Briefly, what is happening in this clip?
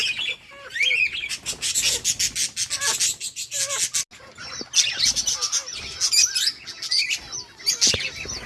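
Lovebirds in an aviary, peach-faced lovebirds among them, chirping and chattering. Many rapid high chirps overlap, with hardly a break.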